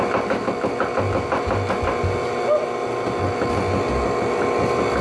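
KitchenAid Artisan stand mixer running, its flat beater turning through cookie dough as flour is spooned in. A steady motor hum with a quick, regular ticking, about five times a second.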